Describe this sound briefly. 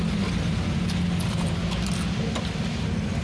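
Ice in an iced fruit drink clinking against a plastic tub as a plastic scoop stirs and ladles it, with a few light sharp clicks, over a steady low rumble of road traffic.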